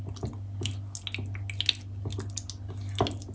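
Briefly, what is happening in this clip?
Silicone spatula mixing chunks of chicken in a thick marinade in a glass bowl: irregular wet squelches and small clicks.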